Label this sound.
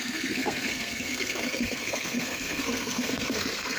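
spring water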